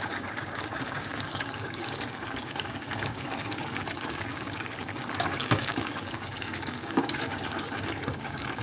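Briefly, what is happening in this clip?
A wooden spatula stirring moringa leaves and okra through a simmering broth in a metal pot: a steady wet sloshing, with a few light knocks of the spatula against the pot.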